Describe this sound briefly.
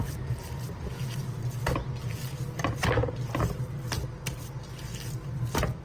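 Hands kneading and squeezing raw minced lamb mixed with onion and herbs.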